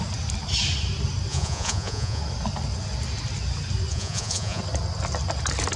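Outdoor ambience: a steady high insect drone over a constant low rumble, with a short hiss about a second in. Near the end, a few sharp dry crackles as a baby macaque grabs and handles a dry leaf on stone.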